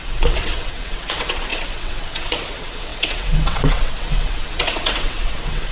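Computer keyboard keys clicking as a file name is typed, in short irregular runs of a few keystrokes with pauses between.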